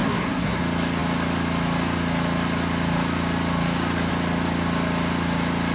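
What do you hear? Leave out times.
The snow-pushing cart's small DOV engine idling steadily, an even low hum that holds the same speed throughout.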